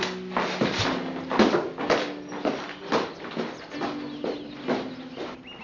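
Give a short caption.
Footsteps of men climbing a wooden staircase.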